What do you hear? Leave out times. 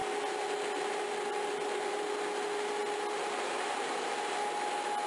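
Karlville K5 Compact shrink sleeve seaming machine running at production speed: a steady rushing hiss with a steady two-note whine.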